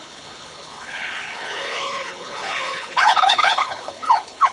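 Farmyard fowl calling: a brief rapid burst of calls about three seconds in, then two short rising calls.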